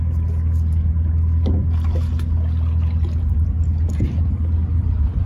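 Boat motor running steadily at trolling speed, a low even hum, with a few brief knocks on top.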